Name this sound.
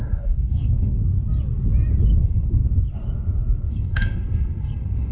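baseball bat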